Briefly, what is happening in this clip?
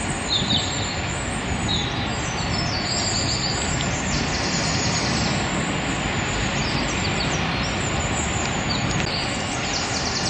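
Urban park ambience: a steady low rumble of distant traffic under many high chirps and calls of small birds.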